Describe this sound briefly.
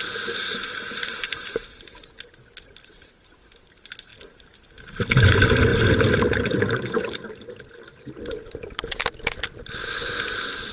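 Scuba diver breathing through an open-circuit regulator, heard underwater.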